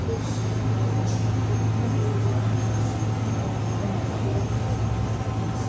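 A steady low hum of shop machinery, with faint light ticks now and then.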